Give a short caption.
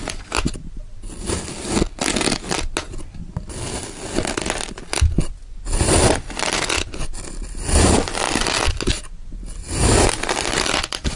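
A knife blade slicing through packed kinetic sand again and again, each cut a short gritty crunching scrape.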